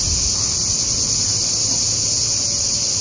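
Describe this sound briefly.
Cicadas singing in a steady, high-pitched chorus, with a faint low hum underneath.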